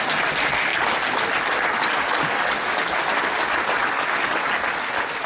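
Audience applauding, many hands clapping steadily, fading out near the end.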